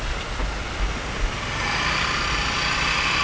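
Motorbike riding along a rough dirt road, its engine running. There is heavy low rumbling for the first second and a half, which then settles into a steadier hum.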